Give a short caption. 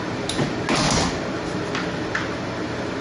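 A few sharp knocks and clatters from tools and materials being handled.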